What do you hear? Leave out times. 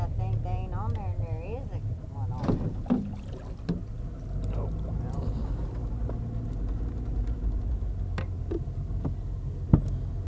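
Boat motor running steadily with a low hum.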